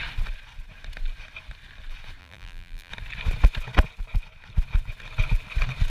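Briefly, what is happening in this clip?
Trek Slash full-suspension mountain bike ridden fast down a dirt trail: tyres rolling over dirt and the bike rattling and knocking over bumps, over a steady low rumble.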